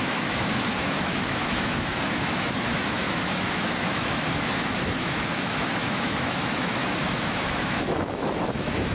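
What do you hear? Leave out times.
Steady rushing of a waterfall, water pouring down over rock in an even, unbroken wash of noise.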